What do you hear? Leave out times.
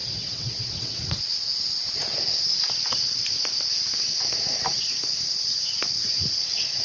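Steady high-pitched insect drone, faint, with a few scattered soft clicks and rustles.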